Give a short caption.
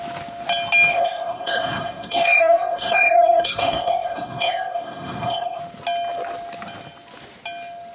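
Small metal bells clinking and ringing irregularly over a steady ringing tone.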